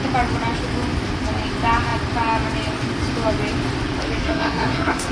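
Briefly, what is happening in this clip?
A woman talking softly in short phrases over a steady low background rumble.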